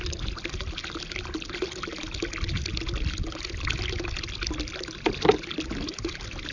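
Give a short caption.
Water pouring and trickling steadily over a low, steady hum.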